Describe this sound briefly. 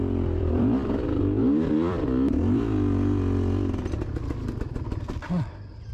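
Dirt bike engine revving up and down in short throttle blips over rough ground, with the bike's parts clattering.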